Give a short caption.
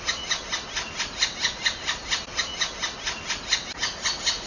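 Black woodpecker chiselling at its nest hole in a beech trunk.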